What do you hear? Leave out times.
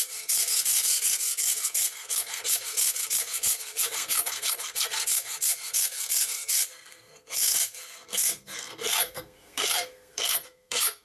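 Hand file rasping over the steel of a reciprocating saw blade clamped in a vise, shaping it into a knife blade.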